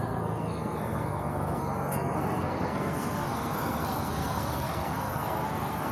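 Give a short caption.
Steady street traffic noise from vehicles running on the road.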